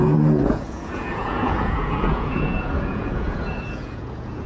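Roadside city traffic: a steady mix of passing engines and tyre noise with a low hum. A loud pitched sound, a horn or a voice, cuts off abruptly under a second in.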